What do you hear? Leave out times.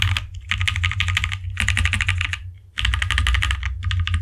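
Typing on a Geonworks F1-8X mechanical keyboard, with lubed MilkyTop Creamsicle switches on an aluminium plate in an O-ring gasket mount and GMK Froyo ABS keycaps.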